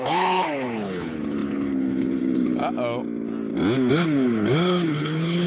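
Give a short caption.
Radio-controlled off-road truck's motor running under repeated throttle bursts.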